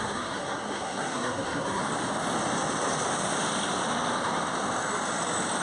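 Steady road traffic noise: an even, continuous wash of vehicle sound with no distinct events.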